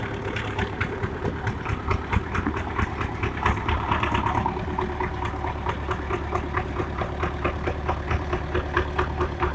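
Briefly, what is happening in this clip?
Farm tractor's diesel engine running as the tractor drives up, heard faintly as an even, rapid chugging.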